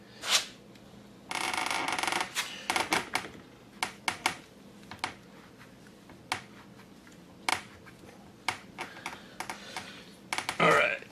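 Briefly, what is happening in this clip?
Scattered sharp metallic clicks and knocks as the spring and top parts are fitted into a Honda Shadow fork tube.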